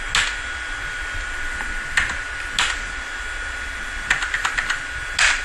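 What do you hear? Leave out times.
A handful of sharp, irregularly spaced computer mouse clicks over a faint steady hiss and a thin high hum.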